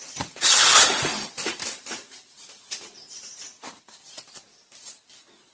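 Pen writing on paper: faint scratches and light ticks, after one short loud rush of noise a little under a second in.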